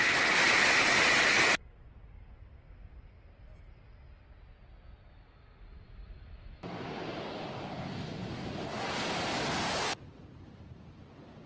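Military jet engines at takeoff thrust, a steady rushing noise in spliced clips: very loud for about two seconds just after the start and cut off abruptly, quieter for several seconds, then loud again from a little past halfway, stepping up once and cutting off abruptly a couple of seconds before the end.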